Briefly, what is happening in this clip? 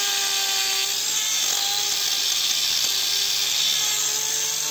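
Angle grinder with a hoof-trimming disc grinding down the horn of a cow's overgrown claw.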